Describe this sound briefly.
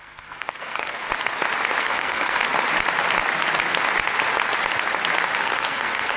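Large audience applauding.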